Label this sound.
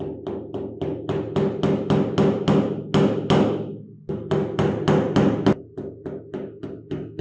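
hammer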